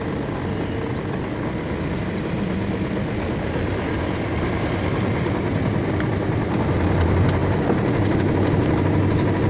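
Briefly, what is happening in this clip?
Truck engine running steadily while the truck is driven, heard from inside the cab, on a test drive of a newly rebuilt clutch master cylinder. A few short knocks or clicks cut through.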